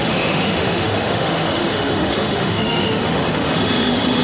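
Compressed natural gas flowing from a CNG station dispenser into a car's CNG cylinder mid-fill: a steady, even rush of noise.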